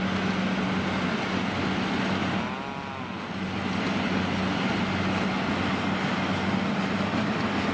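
Kubota DC-70G rice combine harvester's diesel engine running steadily with a low hum as the machine cuts and threshes rice in a soft paddy.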